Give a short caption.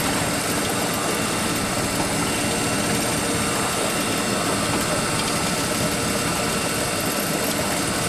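Powered deep-drop fishing reel running steadily as its spool winds in line, a constant machine drone with a faint thin high whine.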